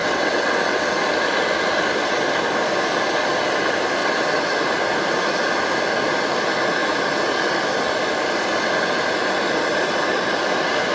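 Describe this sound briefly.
MSR Dragonfly white-gas stove burning steadily at full output under a lidded pot, a loud even roar with a faint steady tone riding on it.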